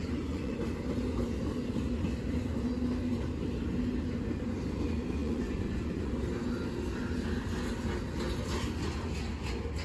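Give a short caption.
Freight cars of a long manifest train rolling past at a grade crossing: a loud, steady rumble of steel wheels on the rails with a steady low hum, and clicks as the wheels pass over rail joints.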